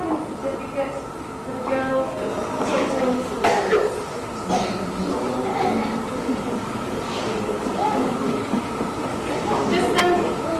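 Indistinct murmur of voices in a large hall over a steady high hum, with two sharp knocks, about three and a half and nine and a half seconds in.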